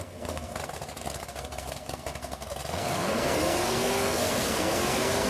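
Car engine running with a rough, pulsing rumble, then revving hard: its pitch climbs about two and a half seconds in, dips, and climbs again.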